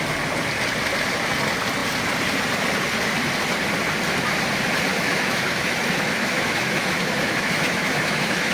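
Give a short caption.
Small fountain jets bubbling up and splashing steadily into a tiled basin, a close, even rush of water.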